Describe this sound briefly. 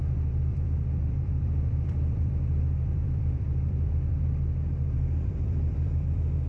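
Steady low drone of a car driving at road speed, the mixed engine and tyre rumble heard from a moving vehicle.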